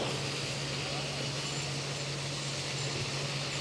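Marinated fish pieces frying in hot mustard-yellow oil in an iron kadhai: a steady sizzle, with a steady low hum underneath.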